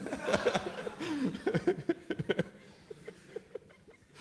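Laughter, loudest over the first two and a half seconds and then tailing off.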